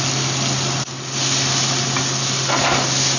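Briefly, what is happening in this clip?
Diced onion and garlic sizzling in hot oil in a nonstick frying pan as they start to sweat.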